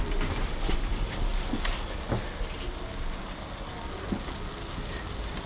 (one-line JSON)
{"title": "Saint-Nazaire, France - Ambiance à l'Atelier (OMJ)", "date": "2015-10-27 15:40:00", "description": "Clément, Etan, Juliette, Shanonn, Blandine et Stéphane vous invitent à découvrir l'ambiance conviviale qui règne à l'Atelier de l'Office municipal de la Jeunesse.", "latitude": "47.29", "longitude": "-2.26", "altitude": "22", "timezone": "Europe/Paris"}